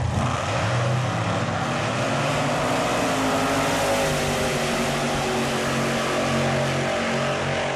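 Wheelstander drag cars launching and running down the strip at full throttle. Loud, dense engine noise builds to its loudest about four seconds in, with the pitch rising, then eases slightly toward the end.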